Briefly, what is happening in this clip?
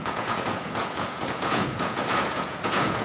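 A string of firecrackers going off in rapid, irregular cracks and pops, with a faint steady high tone underneath.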